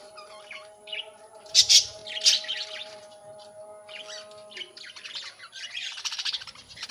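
A flock of budgerigars chirping and chattering, with loud sharp squawks about one and a half to two and a half seconds in and a stretch of fast, dense warbling chatter near the end.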